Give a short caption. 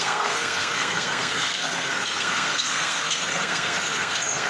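Metal-spinning lathe running while a long hand-held spinning tool is pressed against an aluminum blank on the turning form, shaping a handi cooking pot: a steady rushing hiss with a faint steady whine in it.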